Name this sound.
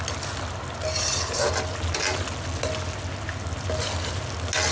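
frying pan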